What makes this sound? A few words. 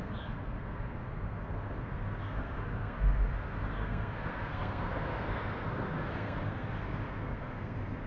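outdoor ambience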